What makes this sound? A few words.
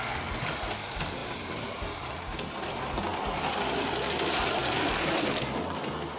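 toy vehicle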